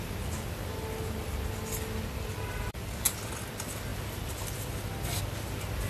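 Scissors cutting colored craft paper: a few separate short snips over a steady low background hum.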